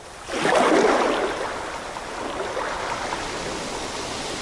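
A rushing, water-like wash of noise, like surf or flowing water, that swells quickly about half a second in, then settles into a steady wash.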